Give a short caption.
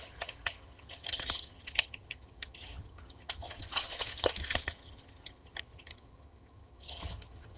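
Snow fizz slime, a glue slime packed with plastic snow granules, being squeezed, stretched and pulled apart by hand, giving irregular runs of fizzing, crackling crunch with short lulls between handfuls.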